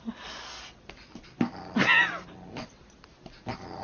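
A cat and a dog scuffling in play: a few light knocks and scrabbles, with one short animal cry about two seconds in.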